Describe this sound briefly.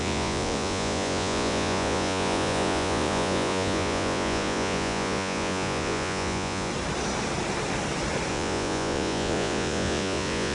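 Steady rush of a mountain stream's flowing water, an even unbroken noise with no change.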